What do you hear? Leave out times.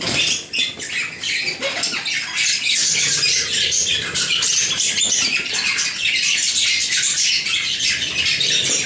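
A flock of budgerigars chattering and squawking: a dense, continuous run of high chirps.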